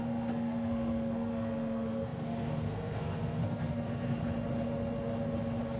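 MCW Metrobus double-decker bus running, its engine holding a steady, unchanging note with a constant hum over the drone.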